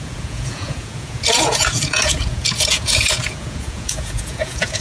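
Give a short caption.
Handling of a clear plastic packet and thin wood veneer shapes on paper: a few short crinkling rustles with light clicks and taps as the pieces are sorted and laid on the page.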